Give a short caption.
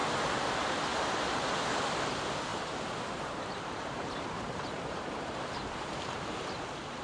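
Small ocean waves breaking and washing up a sandy beach.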